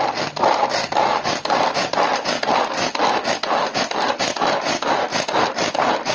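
Small food chopper chopping pieces of ginger: the spinning blades throw the chunks against the clear jar in a loud, rapid, unbroken clatter.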